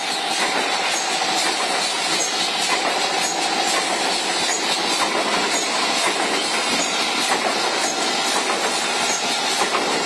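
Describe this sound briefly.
Automatic pouch spout-welding machine running continuously: a steady, dense mechanical clatter of rapid clicks with no pauses.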